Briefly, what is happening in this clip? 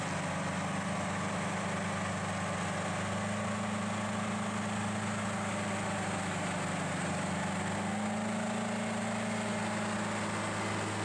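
Caterpillar D6 bulldozer's diesel engine running while blading a road, its pitch rising and dropping several times as the engine speeds up and slows down.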